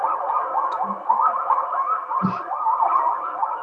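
A group of young eastern coyote pups howling together, many wavering, rising-and-falling calls overlapping.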